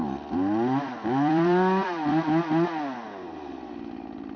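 Stihl MiniBoss two-stroke chainsaw revved off idle: two short revs, one held high for most of a second, then three quick blips before the engine drops back to idle.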